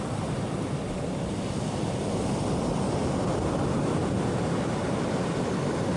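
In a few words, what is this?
ocean surf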